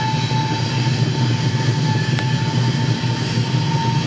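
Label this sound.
engine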